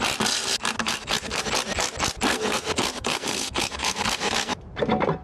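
A Milwaukee cordless power tool runs as a fast run of clicks while it spins out the 12 mm bolts holding a CVT transaxle's bell housing. It stops shortly before the end, after a brief pause and one short final burst.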